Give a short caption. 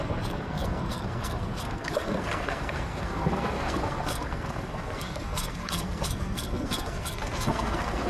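Steady noise of water and wind at the coast.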